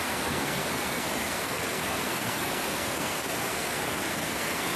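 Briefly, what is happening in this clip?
Heavy overflow water rushing down a wide rocky spillway cascade, a steady, loud rush of falling water.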